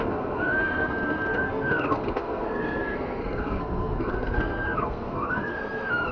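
Miniature ride-on train rolling along its track: a steady rumble of wheels on rail, with a series of high squeals, each rising, holding and dropping away over about a second, as the wheels grind through a curve.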